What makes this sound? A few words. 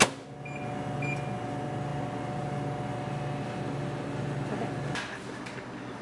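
microwave oven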